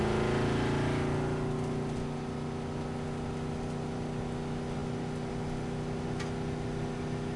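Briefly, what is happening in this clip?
Aston Martin Vantage GT4's V8 engine heard from inside the cabin at racing speed, its pitch falling and climbing again and again as it brakes, changes gear and accelerates through the corners.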